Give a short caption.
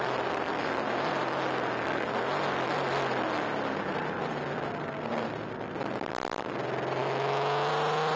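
Porsche 964 Turbo's turbocharged flat-six engine at racing speed, heard from inside the cabin over wind and road noise. Its pitch climbs again and again through the gears and drops at each shift.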